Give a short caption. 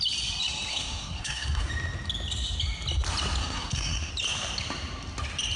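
Badminton rally.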